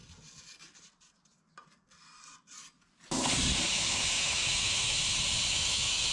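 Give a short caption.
Metal work with tools.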